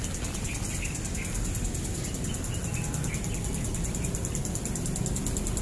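Insects trilling in a steady, fast pulsing drone, with a few faint chirps and a low background rumble.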